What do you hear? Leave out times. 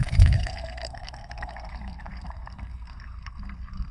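A slab of ice thrown onto a frozen lake lands with a sharp hit and skids away across the ice with a rapid patter of ticks. The ice sheet rings with a high tone that slowly rises in pitch as it fades away.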